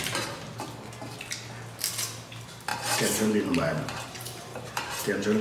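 Eating by hand from metal plates: fingers mixing and scooping rice against the plate, with a few sharp clinks and scrapes of the metal plates.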